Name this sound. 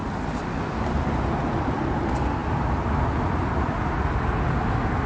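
cabin noise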